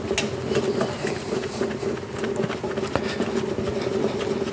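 Shop towel scrubbing Windex-wetted plasma-cut smoke haze off a powder-coated steel panel: a steady rubbing and scratching with scattered light clicks.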